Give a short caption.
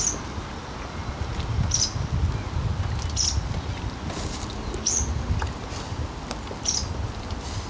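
A small bird chirping over and over.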